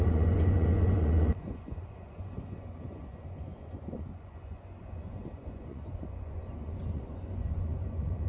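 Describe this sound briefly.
KiwiRail DFB class diesel-electric locomotive idling up close, a loud steady low hum with a faint high whine.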